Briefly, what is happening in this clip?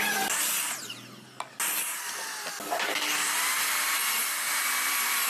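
Electric miter saw cutting through a small block of pine.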